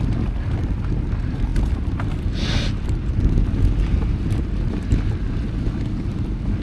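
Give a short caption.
Wind buffeting the microphone of a mountain bike rider in motion, a steady low rumble.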